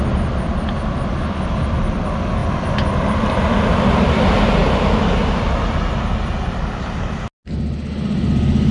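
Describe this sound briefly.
A Chevrolet Silverado pickup drives past.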